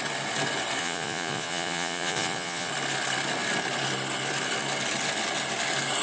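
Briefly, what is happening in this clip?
Electric drill turning a DeWalt diamond-impregnated core bit as it grinds through a brick wall, a loud steady motor whine over the grinding.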